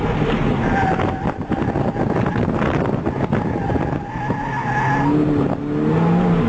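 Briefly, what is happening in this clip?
Mini Cooper S engine running hard under acceleration, heard from inside the cabin with road and wind noise.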